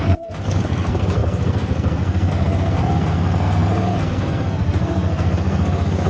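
Auto-rickshaw's small engine running steadily as it drives along, heard from inside the open passenger cabin, with a brief break in the sound about half a second in.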